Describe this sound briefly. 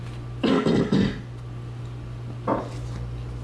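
A person coughing.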